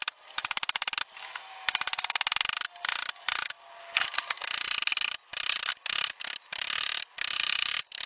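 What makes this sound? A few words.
chisel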